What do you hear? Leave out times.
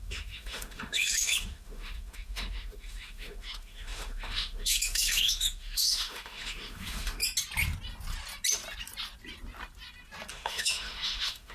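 Japanese quail feeding.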